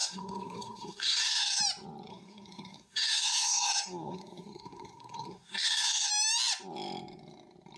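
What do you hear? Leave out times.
Koalas calling during a chase.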